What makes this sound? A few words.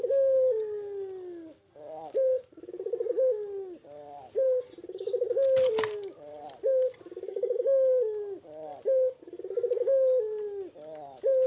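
dove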